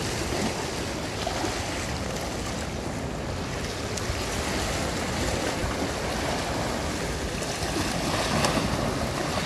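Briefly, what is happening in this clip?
Small sea waves washing and lapping against a concrete seawall and breakwater blocks.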